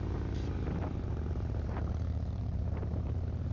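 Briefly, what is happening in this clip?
Harley-Davidson V-twin motorcycle engines running at low speed through tight, slow turns. The low rumble is steady, and the engine note rises and falls in places with the throttle.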